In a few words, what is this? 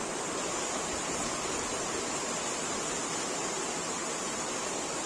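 rain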